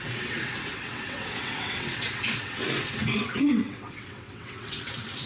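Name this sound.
water tap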